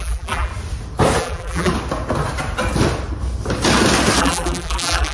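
Grocery packaging and a paper grocery bag being handled: irregular rustling and crinkling with light knocks, picking up about half a second in.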